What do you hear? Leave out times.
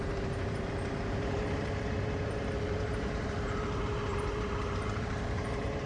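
ASV RT-40 compact track loader's diesel engine running under way, heard from inside the operator's cab, with a steady hydraulic whine over the engine rumble.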